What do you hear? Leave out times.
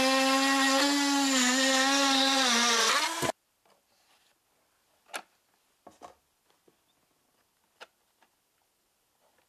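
Dremel Trio rotary tool's motor whining as its bit cuts through a wooden board.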